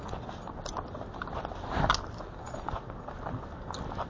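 Footsteps on a concrete sidewalk with irregular jingling and rattling from gear carried on the walker's body, picked up close by a body-worn camera. A louder knock comes about two seconds in.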